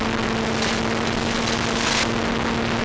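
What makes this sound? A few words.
radio static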